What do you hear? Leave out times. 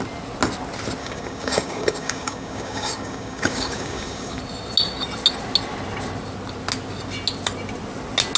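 Light metal clicks and clinks from a two-stroke piston and its piston ring being handled and fitted.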